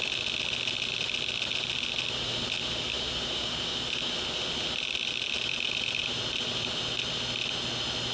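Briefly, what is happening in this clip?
An opened hard disk drive running.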